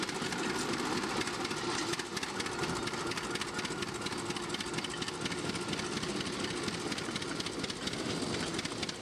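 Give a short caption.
Rumely OilPull tractor engine running steadily under load as it pulls a trailed plough, with an even, unbroken exhaust beat.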